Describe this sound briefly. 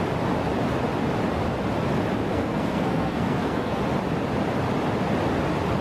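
A fainter steady hiss.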